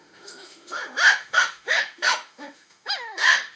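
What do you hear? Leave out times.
Border Terrier puppy yapping in play: a string of about a dozen short, high-pitched barks.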